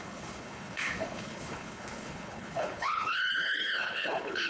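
Chimpanzees screaming: loud, high-pitched calls that rise and fall in pitch and break off and start again, beginning about halfway through over a quiet background. A single sharp click comes about a second in.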